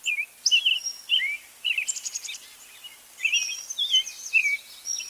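Small birds singing: a string of short chirps and whistled notes that slide up and down in pitch, with a quick trill about two seconds in.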